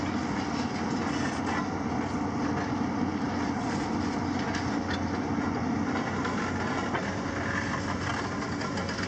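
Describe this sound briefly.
Diesel engines of Hitachi and JCB demolition excavators running steadily under load, with scattered clanks and rattles of rubble being worked.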